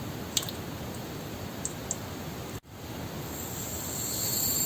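Granulated sugar poured from a small glass into a glass mixing bowl, a high hiss that builds over about the last second and a half. Before it there are a few faint light clicks.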